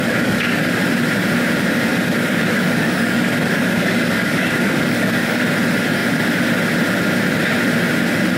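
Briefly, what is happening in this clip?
Steady hum and hiss of a wall air conditioner running.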